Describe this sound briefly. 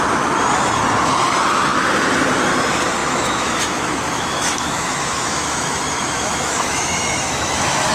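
Street traffic.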